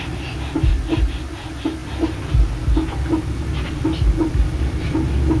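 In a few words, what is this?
baby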